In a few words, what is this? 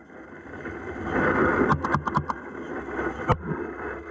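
paintball gun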